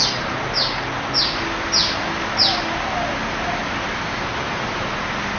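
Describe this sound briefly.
A bird calling.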